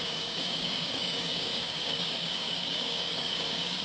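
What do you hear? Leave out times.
Horizontal band sawmill running with its band blade cutting through a log: a steady high hiss over a motor hum.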